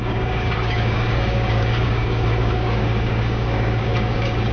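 Massey Ferguson 6455 diesel tractor engine running steadily under load at about 1700 rpm while pulling a disc harrow through unplowed ground, heard through the open cab window as an even, unbroken hum.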